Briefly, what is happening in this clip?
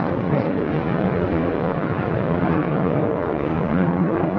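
JF-17 Thunder fighter jet flying overhead.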